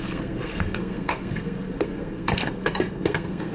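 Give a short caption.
Plastic spoon stirring and scraping pasta in a plastic mixing bowl, with irregular clicks and taps of spoon and sauce container against the bowl.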